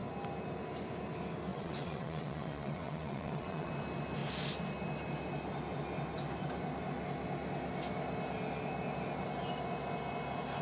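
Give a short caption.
Freight cars rolling slowly on a switching move, their steel wheels squealing against the rails in a steady high tone, over a low rumble with scattered sharp clicks.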